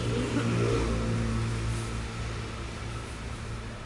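A motor vehicle's engine running close by with a steady low hum, loudest about a second in and then slowly fading.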